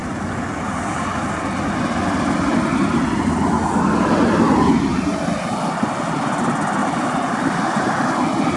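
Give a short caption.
Diesel-electric freight locomotive running as it approaches at walking pace.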